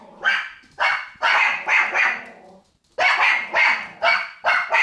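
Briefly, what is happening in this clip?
Pomeranians barking.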